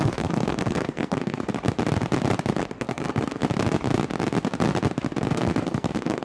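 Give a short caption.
Dense barrage of aerial firework shells bursting in rapid succession, the reports running together without a break.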